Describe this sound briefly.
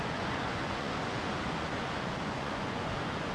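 Steady roar of heavy ocean surf breaking.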